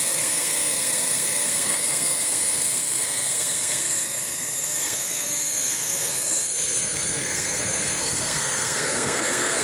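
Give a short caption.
Model jet's small gas turbine running.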